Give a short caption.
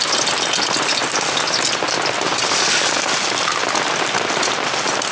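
Steady rain falling on a camp tarp, with many separate sharp drop hits scattered through it.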